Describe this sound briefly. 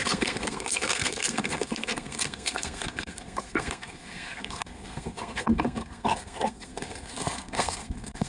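Plastic packaging bags and wrappers being handled by hand, crinkling and rustling continuously, with many small clicks and taps and one sharper tap late on.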